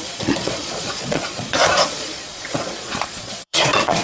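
Wooden spoon stirring and scraping thick choux pastry dough around a pot on the heat, in irregular strokes. The dough is being cooked and dried until it gathers into a ball. The sound breaks off briefly near the end.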